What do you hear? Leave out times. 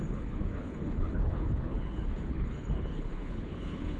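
Outdoor urban ambience: a low, uneven rumble.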